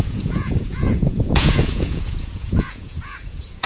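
Axe chopping dry tree branches: two sharp blows about two seconds apart, with short bird calls between them.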